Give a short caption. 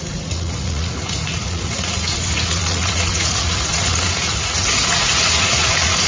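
Hot oil sizzling in a wok as flour-dusted sand whiting fillets are lowered in one after another for shallow frying. The sizzle grows steadily louder as more fillets go in.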